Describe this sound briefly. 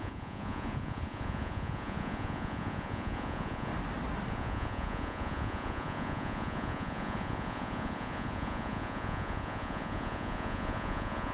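Cars driving slowly through a flooded street, tyres sloshing and splashing through deep standing water over the sound of their engines, a steady wash of water and traffic noise.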